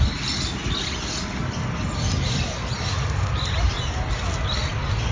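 Outdoor ambience: an uneven low rumble of wind on the microphone, with faint, scattered chirps of small birds in the background.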